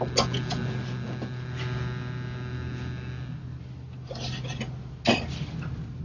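Scattered clicks and knocks from the manual window winder and metal inside an old Toyota Corolla DX's door as it is worked by hand, with a sharper click near five and a half seconds in. A steady hum runs underneath and stops about three and a half seconds in.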